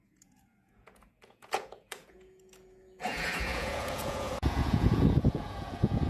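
A few clicks of the ignition key and switches on a Hero motorcycle, then about three seconds in its engine starts and runs, going on into riding with wind rushing over the microphone.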